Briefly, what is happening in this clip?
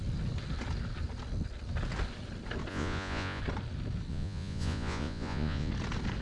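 Mountain bike descending a dirt trail: wind rumbling on the camera microphone, with tyres rolling and many short rattles and knocks as the bike goes over bumps.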